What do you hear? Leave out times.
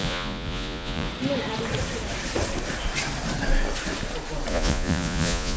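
No-gi grappling on foam mats: bodies, knees and hands thudding and slapping on the mat in many short, irregular knocks, with indistinct voices in the background.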